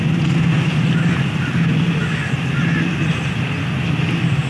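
Low, steady engine drone, with no clear rise or fall.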